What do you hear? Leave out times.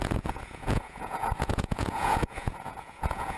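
Rescue-helicopter rotor and engine noise with downwash wind buffeting the microphone, crackling and uneven.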